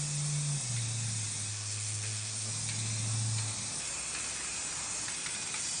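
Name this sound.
spray paint can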